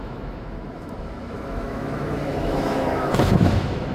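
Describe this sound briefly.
Aerial firework shells bursting.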